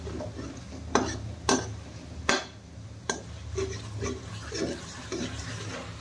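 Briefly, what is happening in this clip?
A spatula stirring and scraping saag as it fries in ghee in a pan.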